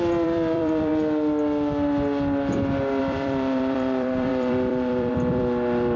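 Sentry 10V outdoor warning siren sounding its steady Alert signal as a chord of several tones. The pitch drops at the start and then keeps sinking slowly, as the siren winds down. Strong wind buffets the microphone underneath.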